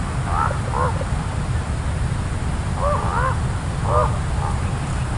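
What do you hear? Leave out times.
Ravens calling in short hoarse croaks.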